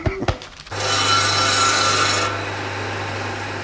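Electric saw bench running with a steady motor hum. About a second in its blade cuts into a log with a loud ringing rasp for about a second and a half, then the saw runs on more quietly.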